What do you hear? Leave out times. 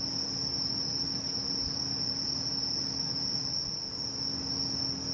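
A chorus of crickets chirring steadily in one unbroken high-pitched band, with a faint low steady hum underneath.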